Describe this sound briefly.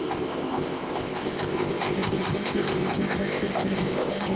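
LPG-and-oxygen torch flame blowing into a brick cavity full of scrap copper, a steady rushing hiss with a rough, fluttering roar.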